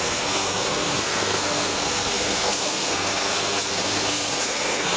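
Black Hawk military helicopter running on the ground: a loud, steady engine and rotor noise with no change in pitch.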